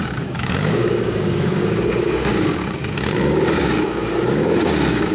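Engine of a turbocharged Honda Civic coupe running as the car creeps into a parking spot. Its pitch rises and falls a few times as the throttle is worked.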